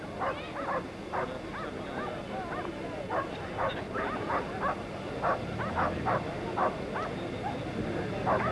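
Greyhounds barking and yelping in many short, overlapping calls, with people's voices mixed in.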